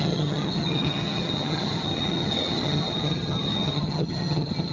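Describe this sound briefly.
London Underground S8 Stock Metropolitan line train running into the platform, giving a high-pitched squeal as it slows.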